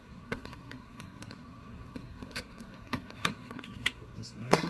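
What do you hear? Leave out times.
Hands and a knife working at a cardboard toy box to free what is packed inside.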